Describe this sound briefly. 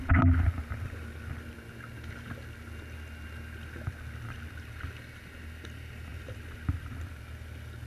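Underwater sound through a camera's waterproof housing on the sea bottom: a steady low rumble with a faint hum that shifts in pitch.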